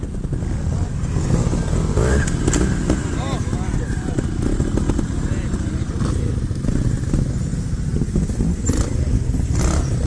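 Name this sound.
motorcycle engine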